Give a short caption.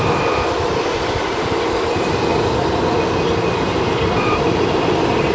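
A steady mechanical hum, with faint high whining tones that come and go.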